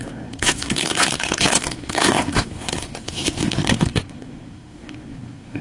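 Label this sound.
card pack wrapper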